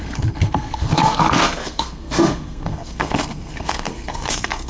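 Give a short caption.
Trading-card packaging being torn open and crinkled.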